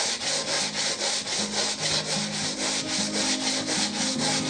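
Hand-sanding the wooden body of an old Stanley wooden level with sandpaper, in quick, even back-and-forth strokes, about five a second. The sanding runs over freshly applied glue, so the sanding dust packs into the small cracks as a filler.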